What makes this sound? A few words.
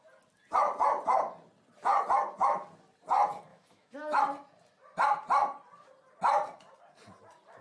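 dog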